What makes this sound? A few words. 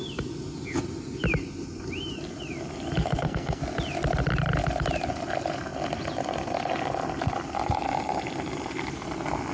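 pouring water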